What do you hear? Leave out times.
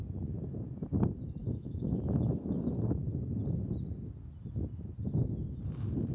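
Wind buffeting the microphone in uneven gusts, with small birds chirping faintly above it.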